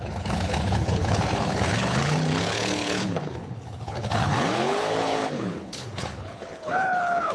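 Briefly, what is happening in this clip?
Off-road buggy's engine revving hard on a steep rock climb, its pitch swinging up and down.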